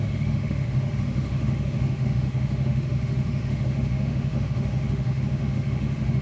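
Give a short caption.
1990 Chevy C1500's 5.8-litre 355 V8 idling through headers and a Flowmaster 50 Series muffler with no catalytic converter.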